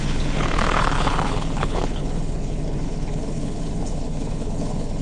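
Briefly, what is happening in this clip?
Car engine running steadily at low speed.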